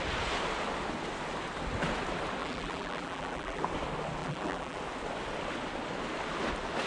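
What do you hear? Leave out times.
Waves washing and splashing against the granite boulders of a jetty, in gentle surges, with wind rumbling on the microphone.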